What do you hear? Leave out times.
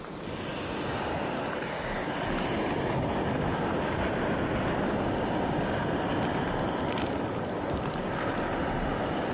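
Surf washing on a beach, with wind buffeting the microphone.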